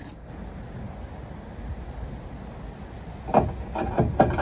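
Metal electrical-conduit pole being worked down through a dock's side leg holder into the mud, giving a quick run of short knocks and scrapes of metal against the bracket and deck. These begin about three and a half seconds in, after a quiet stretch.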